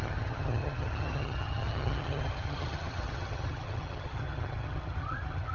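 A crane's engine running with a steady low drone while a building module hangs from it. Near the end come two short high squeals that rise and fall in pitch.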